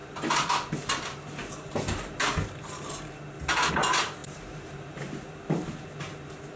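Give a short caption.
Kitchenware handled on a counter: glass cups and dishes clinking and knocking.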